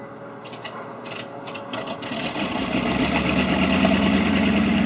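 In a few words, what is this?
light aircraft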